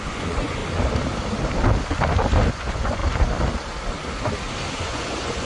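Low, steady rumble of a 14-wheel truck heard from inside its cab, with a few louder thumps about two seconds in.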